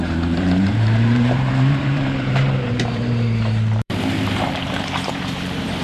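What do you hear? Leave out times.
Off-road SUV engines running.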